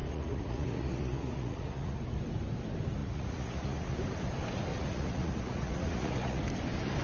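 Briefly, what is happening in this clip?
Fast whitewater rushing through a spillway, a loud steady wash of churning water, with wind buffeting the microphone.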